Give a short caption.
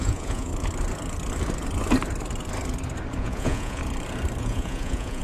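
Mountain bike rolling along a dirt singletrack, its tyres crunching and its chain and frame rattling over bumps, with wind rumbling on the handlebar camera's microphone.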